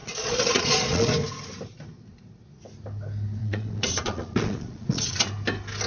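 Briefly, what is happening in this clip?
Metal hand tools clinking and knocking.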